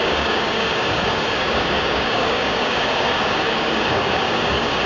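Steady running noise of radio-controlled scale trucks and construction machines, blended into the constant din of a busy exhibition hall.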